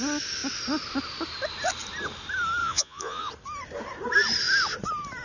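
Porti-Doodle puppy (Portuguese Water Dog × Standard Poodle) whimpering in a rapid run of short, high, falling whines, about four a second, with a brief pause about three seconds in. The whining is that of a puppy frightened by something it finds scary. A few light clicks come through.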